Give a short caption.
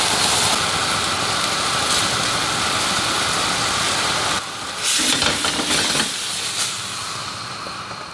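Seafood sizzling in a stainless steel frying pan over a gas flame.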